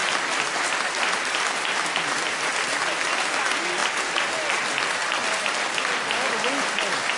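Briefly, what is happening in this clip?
Large audience applauding: many hands clapping in a dense, steady ovation that holds at one level throughout.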